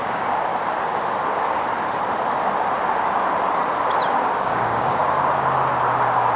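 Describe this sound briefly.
Outdoor ambience.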